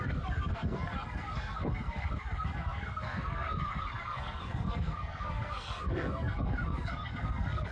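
Several emergency-vehicle sirens sounding at once, their quick rising-and-falling wails overlapping, over a continuous low rumble.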